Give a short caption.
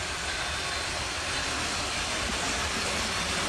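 ČSD class 464.2 steam locomotive working hard from a standstill.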